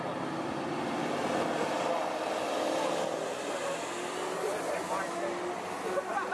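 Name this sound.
car engine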